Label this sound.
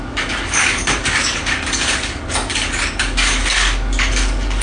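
handling noise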